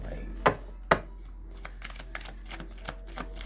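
A tarot deck being picked up and shuffled by hand. Two sharp knocks come about a second in, then a run of quick small clicks from the cards being shuffled, getting busier near the end.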